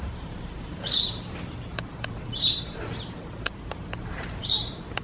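A bird calling three times, each a short falling chirp about a second and a half apart, over a steady low hum and a few sharp knocks from a construction site.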